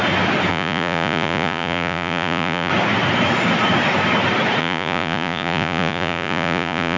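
KTM Komuter electric commuter train running with a steady, even rail noise.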